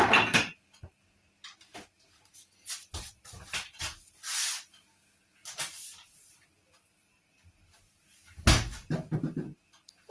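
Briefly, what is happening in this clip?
Intermittent kitchen handling sounds: utensils clattering as a drawer is opened and rummaged through, and a bag rustling as flour is poured onto grated potato.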